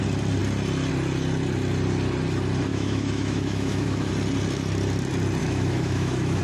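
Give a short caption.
Small ATV engine running steadily under way on a dirt trail, heard close up from the rider's seat.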